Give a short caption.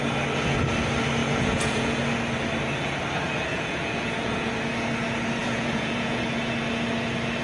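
Okuma MC-5VA CNC machining centre running on test.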